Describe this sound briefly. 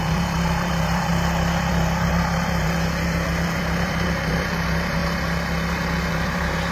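Small petrol engine of a walk-behind rotary tiller running steadily under load as its tines churn the garden soil.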